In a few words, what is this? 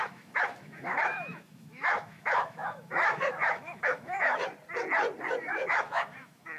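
dog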